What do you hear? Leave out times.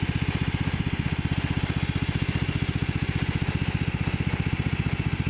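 The 16 hp engine of an MTD Yardman lawn tractor running steadily under load, driving its 42-inch two-stage snow blower through snow.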